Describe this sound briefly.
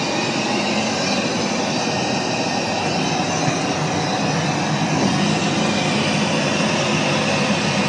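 Steady airliner cabin noise of a plane in flight, heard inside the lavatory, with one sharp click late on.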